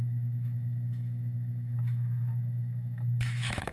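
A steady low machine hum. Near the end comes a loud burst of rapid knocks and rustling as the camera is jostled.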